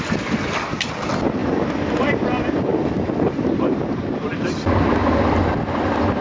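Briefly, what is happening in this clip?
Steady wind noise on the microphone, rising and falling as the camera moves about.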